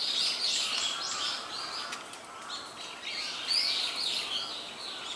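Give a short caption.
A flock of azure-winged magpies calling, with repeated calls coming in bursts and several birds at once at times.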